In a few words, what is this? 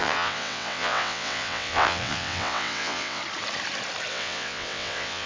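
footsteps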